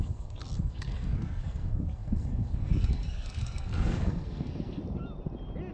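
Wind buffeting the camera microphone, a steady low rumble with a few faint light clicks over it.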